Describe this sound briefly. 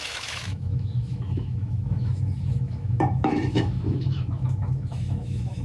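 Water pouring and splashing in a steady rush.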